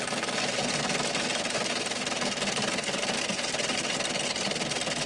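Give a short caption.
Irregular clattering and knocks as the electric ice shaver's lid is opened and the ice and bowl are handled.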